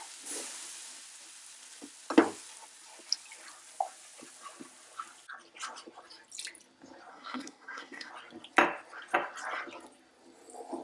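Wooden spoon stirring a thickening milk-and-flour white sauce in a nonstick frying pan: irregular scraping and light knocks against the pan, with one sharper knock about two seconds in. A soft sizzle under the first half fades out about five seconds in.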